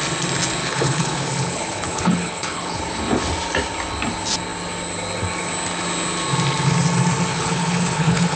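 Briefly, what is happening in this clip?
Electric paper shredder running with a steady motor hum and high whine, with scattered clicks and crackles as paper is fed through its cutters to clear sticky goo from them.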